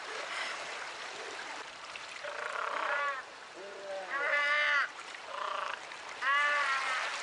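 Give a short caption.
South American sea lions calling.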